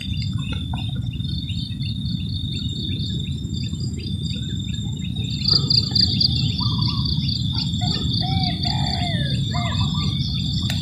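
Wild birds chirping and calling in short, curving notes, over the steady high buzz of insects; a pulsing insect trill joins about five and a half seconds in, with a low rumble of wind or handling noise underneath.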